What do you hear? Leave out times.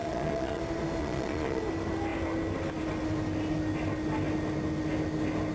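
Interior of a moving SEPTA Silverliner electric commuter railcar: a steady rumble of the car running on the rails, with a strong steady hum that slowly falls a little in pitch.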